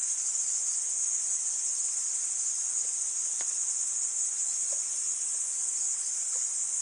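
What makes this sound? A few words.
insects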